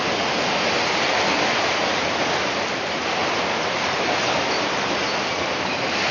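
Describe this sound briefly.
Steady outdoor ambience of wind and waves on open water.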